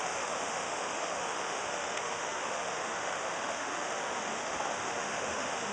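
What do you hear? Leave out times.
A muddy, flood-high brook rushing over rocks in white-water rapids.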